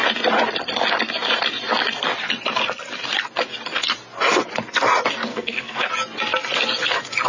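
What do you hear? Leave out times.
Close-miked eating sounds of spicy jjamppong ramen noodles: wet chewing and lip smacking, with noodles slurped in noisily.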